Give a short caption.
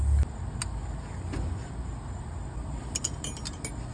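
Ratchet strap's metal ratchet being worked.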